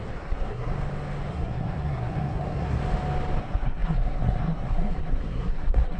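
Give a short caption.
The inboard diesel engine of a small fishing boat running steadily as it passes close by: a low, even drone with a faint steady whine above it, and water washing off the bow.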